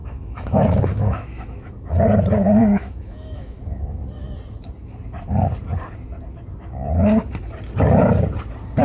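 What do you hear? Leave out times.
Dog growling in short bursts, about eight of them, while tugging at a toy in a tug-of-war with another dog; the growls are play, not a fight.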